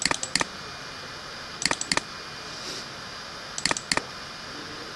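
Computer mouse button clicking in pairs, each pair about a third of a second apart, four pairs roughly every two seconds.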